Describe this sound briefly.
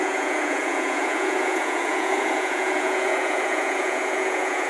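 Diesel engine of a loaded BharatBenz tipper truck running as the truck drives off over rough dirt.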